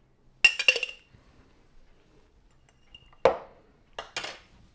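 Metal spoon clinking against glassware as the last of the sauce is scraped out and spread: a quick run of ringing clinks about a second in, then a duller knock and a short scrape.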